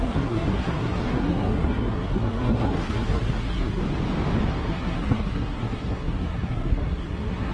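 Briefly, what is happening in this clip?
Loud, continuous ocean surf breaking and washing, with wind rumbling on the microphone.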